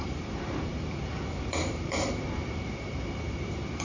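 Metal spoon clicking lightly against a ceramic ramekin as cooked arborio rice is pressed down into it: three short clicks, two close together in the middle and one near the end, over quiet room noise.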